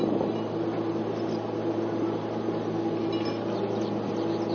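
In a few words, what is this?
machine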